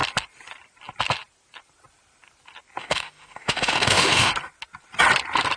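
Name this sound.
camera handling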